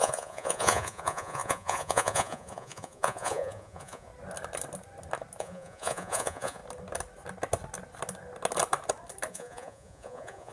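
Snack packaging being handled: irregular light crinkling and small clicks.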